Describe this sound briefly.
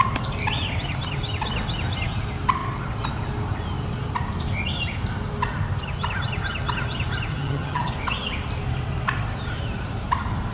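Wild turkey gobbling amid woodland birdsong.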